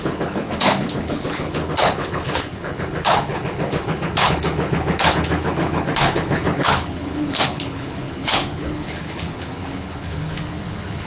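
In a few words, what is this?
crimping tool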